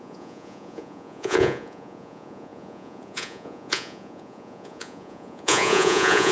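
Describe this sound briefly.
Tilt-head stand mixer: a knock.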